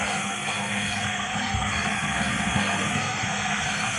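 Night chorus of crickets and other insects: a steady high trill pulsing several times a second, with a higher, shriller layer swelling and fading about every second and a half.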